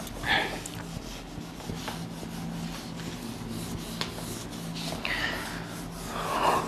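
Board duster rubbing across a whiteboard, erasing it in faint, soft strokes, with a low steady hum underneath.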